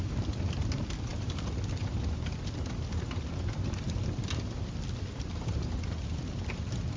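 Steady rain: a constant low rumble under a dense scatter of small drop ticks.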